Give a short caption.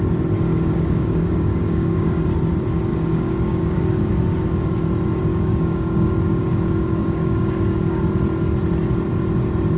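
Boeing 777-200's Pratt & Whitney PW4000-series turbofans spooling up for takeoff, heard from the cabin over the wing.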